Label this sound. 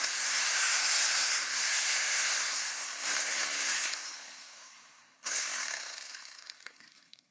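power tool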